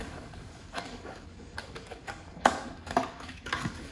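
Plastic clamshell memory packaging being opened and handled: a few scattered light clicks and crinkles of plastic, the sharpest about two and a half seconds in.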